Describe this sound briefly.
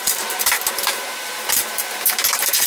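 Irregular metallic clanks and clinks of hand tools and steel parts being worked under a car's front suspension.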